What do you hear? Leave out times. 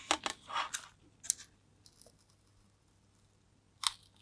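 Transfer paper crackling as it is peeled slowly off a metal plate by gloved fingers: faint scattered crackles and clicks.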